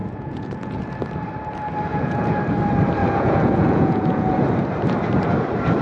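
Boeing 777-200LR's twin GE90 turbofans at takeoff power: a roar that swells to its loudest about halfway through, with a high fan whine sliding slowly down in pitch.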